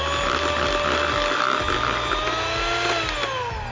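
Electric hand mixer running with its beaters in a bowl of cake batter: a steady motor whine that steps up in pitch as it starts, then winds down near the end.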